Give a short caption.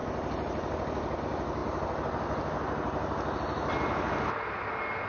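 Tracked spider lift running, its power unit and hydraulics driving the boom with the basket raised: a steady machine drone.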